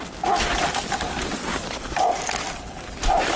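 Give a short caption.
Footsteps crunching through dry leaf litter and twigs, with a dog barking and whining at intervals.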